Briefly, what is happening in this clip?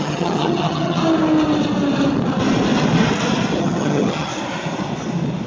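Pilatus PC-7 Mk II turboprop's engine and propeller running at power as the trainer goes by, the pitch falling gently as it passes.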